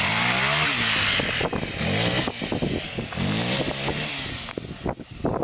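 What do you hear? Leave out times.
Honda NX250 Dominator motorcycle riding past close by.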